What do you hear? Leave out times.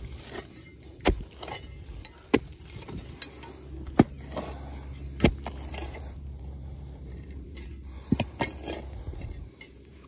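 A digging spade cutting and scraping into stony soil, with a dozen or so sharp metallic clinks as the blade strikes stones.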